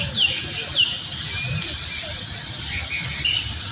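Birds calling: quick, falling chirps, three in the first second and a half and a few fainter ones later, over steady outdoor background noise with a constant high hiss.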